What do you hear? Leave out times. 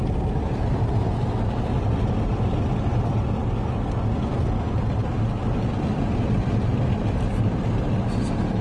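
Steady low rumble of a car's engine and tyres heard from inside the cabin while driving along a paved road.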